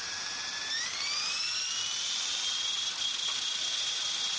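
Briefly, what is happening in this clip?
Align T-Rex 450 electric RC helicopter spooling up.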